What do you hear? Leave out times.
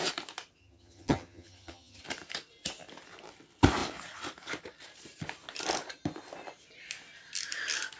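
Cardboard shipping box being handled and its tape slit and torn open with a box cutter.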